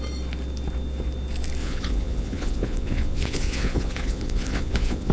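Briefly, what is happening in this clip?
Silicone spatula stirring and scraping sticky hotteok dough in a glass mixing bowl, with scattered knocks against the bowl.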